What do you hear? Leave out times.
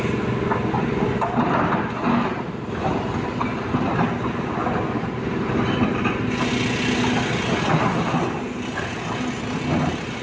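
Heavy diesel machinery running at a truck-loading site: a steady engine hum with louder, rougher stretches a few times.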